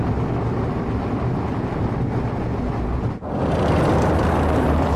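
A vehicle's engine and road noise: a steady low rumble, then after a sudden break about two-thirds in, a louder rushing noise that builds.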